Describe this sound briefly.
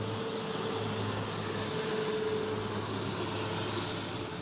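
Tour bus driving past: steady engine drone with a low hum and a constant whine over loud road noise.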